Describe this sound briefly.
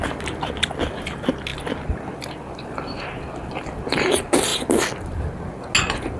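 Close-up eating sounds of two people eating rice and chicken curry by hand: wet chewing, lip smacks and crunching bites, with irregular sharp clicks, a few of them louder.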